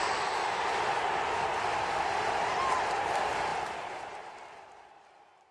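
The tail of the end-card sting: an even rushing noise, following a rising whoosh, holds steady for a few seconds, then fades out.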